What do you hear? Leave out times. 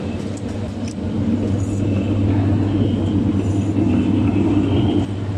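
Automatic can seaming machine running a test with aluminium cans on its conveyor.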